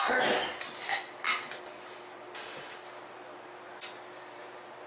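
A brief clatter of an object handled on a glass desktop, then a few sharp single clicks of a computer mouse and keyboard, over a faint steady hum.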